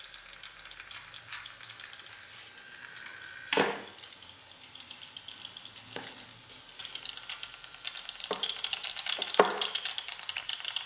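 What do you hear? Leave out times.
BugHunter Professional BH-03 bug detector's speaker giving a rapid crackle of clicks that thickens and grows louder as the detector is brought up to a transmitting device, showing rising signal strength.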